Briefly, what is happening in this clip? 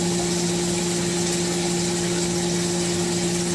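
Steady hum of the aquaponic system's water pump, with water trickling into the bell siphon of a flood-and-drain grow tray that is nearly full; the siphon has not yet started.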